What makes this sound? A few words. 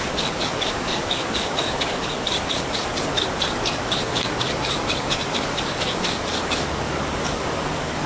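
paintbrush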